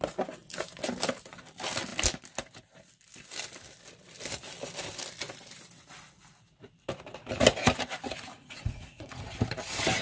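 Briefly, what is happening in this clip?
A sealed trading-card box being torn open, its plastic wrap and cardboard crinkling and tearing, with foil card packs rustling as they are taken out and set down. It comes in irregular crackly bursts with short pauses.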